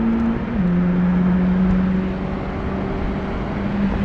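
Nissan 200SX SE-R's turbocharged SR20DET four-cylinder running at high revs under hard acceleration, heard from inside the cabin. Its pitch drops quickly about a second in, then holds steady and eases down slightly near the end.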